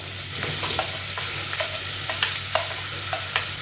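Chopped onions landing in hot oil in a stainless steel pan, sizzling steadily, with scattered light clicks as the pieces are pushed off the plate with a spatula.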